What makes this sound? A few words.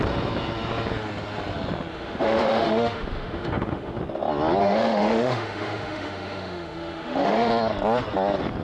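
motorcycle engine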